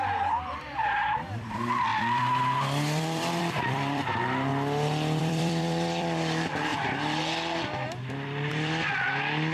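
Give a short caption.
Nissan 240SX (S13) with a turbocharged KA24E four-cylinder drifting, the engine revving up and falling off again and again over the squeal and hiss of sliding tyres.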